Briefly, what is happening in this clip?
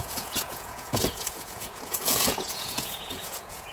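Cardboard being handled and laid down on grass.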